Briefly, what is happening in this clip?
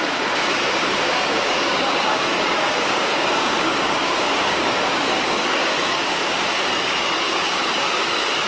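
PP/PS plastic sheet extrusion line running: a steady mechanical rush of rollers, motors and blowers, with faint high steady whines over it.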